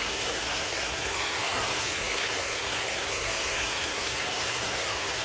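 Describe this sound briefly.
Steady splashing of a small street fountain's water jets, an even hiss of running water.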